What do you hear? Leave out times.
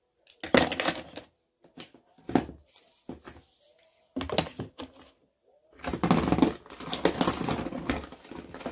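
Boxed makeup products and palettes being set down and stood up in a drawer: irregular knocks, taps and packaging rustles.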